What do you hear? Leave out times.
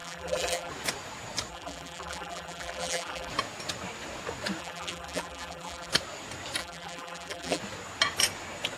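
Spoon clicking and scraping against a plate while eating, in irregular light clicks, over a faint steady high-pitched whine.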